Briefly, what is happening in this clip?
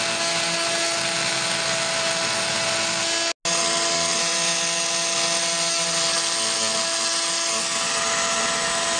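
Handheld electric cutoff tool with a diamond-enhanced grout blade running steadily while cutting out a grout line between ceramic floor tiles.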